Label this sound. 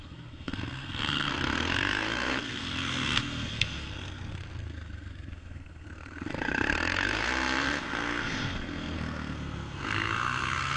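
dirt bike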